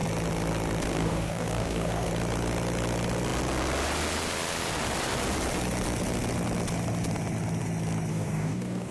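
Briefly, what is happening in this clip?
Rolls-Royce aircraft engine of a custom motorcycle, running loud as the bike rides, its pitch rising and falling with the throttle several times.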